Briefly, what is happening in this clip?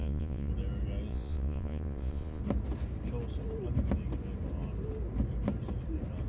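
Steady low rumble inside the cabin of an Infiniti Q50 Red Sport 400 cruising on a snow-covered highway: tyre and road noise with the engine running underneath.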